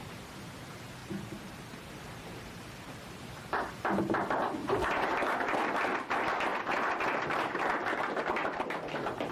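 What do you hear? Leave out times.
Steady room hiss with faint, low voices.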